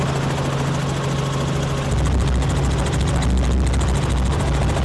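Helicopter engine and rotor noise in flight: a steady drone with a fast, even beat from the blades. About two seconds in it turns deeper and louder.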